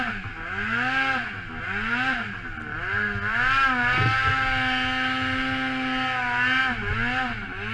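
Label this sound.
snowmobile engine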